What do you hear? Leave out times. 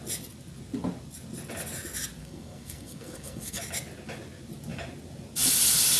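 Chayote being peeled by hand over a stainless steel sink: faint, scattered scrapes and light taps.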